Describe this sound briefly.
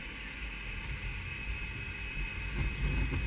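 Aero L-29 Delfín's single M-701 turbojet heard from inside the cockpit.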